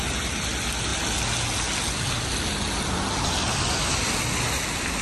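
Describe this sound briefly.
Steady city street ambience: a low, even rumble of traffic with a faint hiss.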